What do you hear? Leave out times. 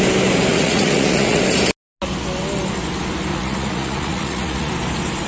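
Steady engine drone of ships running in the harbour, a low hum over a noisy background.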